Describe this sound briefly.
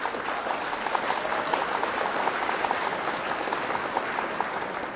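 Audience applauding.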